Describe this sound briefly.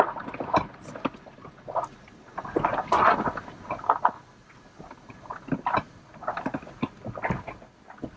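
Inside a truck cab crawling over a rough dirt trail: irregular knocks, clicks and rattles as the truck bumps along.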